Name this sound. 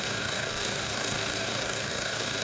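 diesel engine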